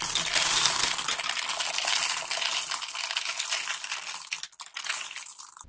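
A mass of small hard-shelled M&M's candies pouring and rattling into a glass bowl: a dense patter of countless tiny clicks that thins out and stops abruptly about five and a half seconds in.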